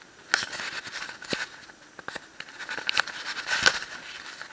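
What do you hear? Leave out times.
Handling noise on a small action camera.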